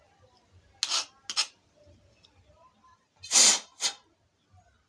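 A few separate rasping strokes of a hand file on a brass gas pipe, filing lightly around the cut so that no cutting dust gets inside. The longest and loudest stroke comes about three and a half seconds in.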